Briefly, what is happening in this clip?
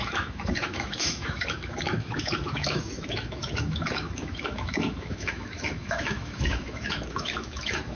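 Dog lapping water from a bowl.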